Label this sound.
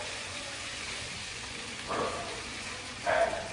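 frying food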